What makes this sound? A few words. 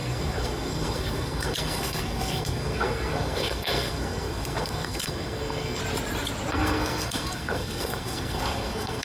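spoon and bowl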